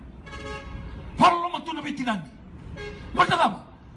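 A man preaching in two loud, shouted phrases, with a vehicle horn sounding one steady note for just under a second about half a second in.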